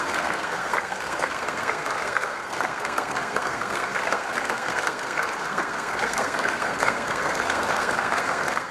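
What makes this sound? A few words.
applause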